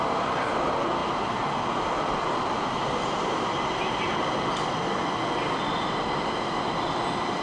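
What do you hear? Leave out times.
Stockholm metro train running at an adjacent platform.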